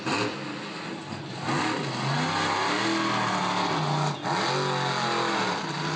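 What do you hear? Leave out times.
Monster truck engine revving hard over and over, its pitch climbing and falling with each blip of the throttle.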